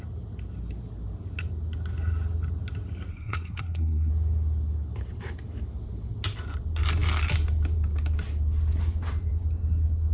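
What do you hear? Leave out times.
Scattered light metallic clicks and clinks from a lever-type valve spring compressor working on a cylinder head, as valve springs are pressed down and the valve keepers are picked out.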